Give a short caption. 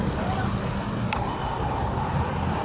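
Busy road traffic: a steady rumble of passing motor vehicles, with a few short horn toots and other brief sharp sounds.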